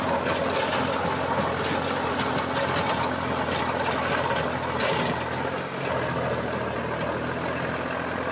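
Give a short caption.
Solis Yanmar 5015 tractor's diesel engine running steadily under load as it pulls a rotary tiller through the field, with scattered brief knocks over the drone.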